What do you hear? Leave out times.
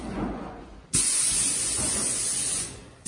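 Graco Magnum X7 airless paint sprayer with a Contractor PC gun spraying: a steady, high hiss of paint atomising at the tip.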